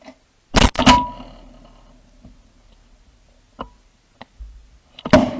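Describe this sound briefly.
Shotgun shots.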